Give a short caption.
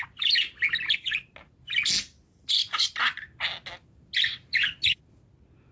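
A budgerigar warbling and chattering in short chirps and clicks.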